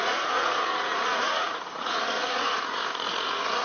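Toyan FS-L200 two-cylinder four-stroke nitro engine in an RC truck running under throttle, its pitch rising and falling as it revs while the truck drives, with a brief drop about two seconds in.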